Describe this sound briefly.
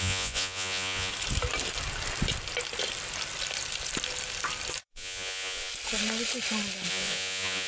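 Onions and spices sizzling in hot oil in a clay pot, with the clicks and scrapes of a steel spoon against the pot.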